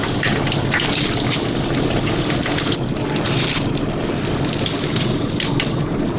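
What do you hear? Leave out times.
Hot oil sizzling steadily around coated kingfish fingers as they finish deep-frying to golden and are lifted out, with scattered sharp crackles and pops.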